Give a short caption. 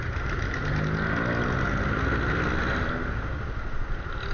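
Suzuki Raider 150 carburetted motorcycle's single-cylinder four-stroke engine running under way, the revs rising as it pulls away and later rising and falling with the throttle.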